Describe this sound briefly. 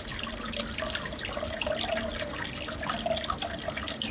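Aquarium water trickling and bubbling steadily, a dense patter of small drips and bursting bubbles over a wavering gurgle.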